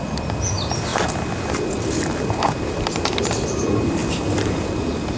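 Small bird chirping: a pair of short falling chirps about half a second in and another near the end, with scattered faint clicks and ticks over a low background hiss.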